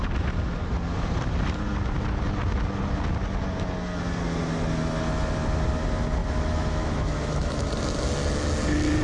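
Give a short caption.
Heavy wind buffeting on the microphone over a Yamaha two-stroke twin motorcycle engine under way at road speed.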